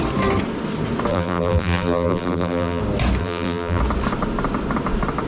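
Buttons being pressed on a gambling machine: several sharp clicks, the loudest about two seconds in, over a fast, light ticking.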